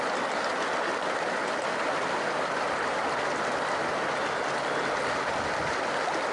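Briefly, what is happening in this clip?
Shallow river water flowing steadily over rocks and gravel, a continuous even rippling.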